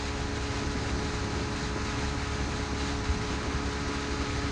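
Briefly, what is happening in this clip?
Fishing boat's outboard motor running at speed across the lake, a steady engine drone under heavy wind and water rush.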